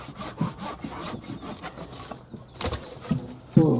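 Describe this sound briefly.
Hand saw cutting through a wooden tree stump.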